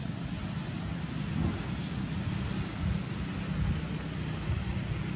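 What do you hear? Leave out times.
Wind buffeting the microphone: a gusty low rumble that rises and falls, over a steady outdoor hiss.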